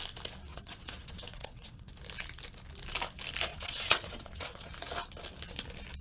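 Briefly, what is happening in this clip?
Clear plastic shrink wrap being torn and peeled off a trading-card box, crinkling in irregular crackles throughout.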